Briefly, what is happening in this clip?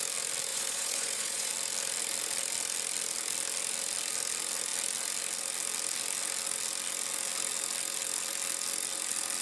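Two Mastercraft corded electric impact wrenches hammering together as they drive 1/2-inch lag bolts into wood, a steady rattling impact noise over the whine of their motors.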